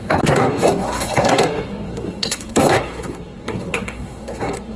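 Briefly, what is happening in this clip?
A welder laying short tack welds on steel body-panel sheet.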